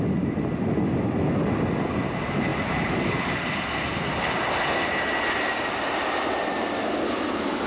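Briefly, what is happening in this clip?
Boeing 747-400F freighter's four jet engines at takeoff power as it lifts off and climbs past: a loud, steady rush with a high whine that slides slowly down in pitch as the aircraft goes by.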